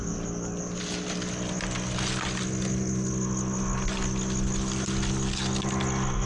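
Steady high trill of crickets or other insects, with scattered light clicks and cracks of dry branches being handled and sorted, over a low steady hum.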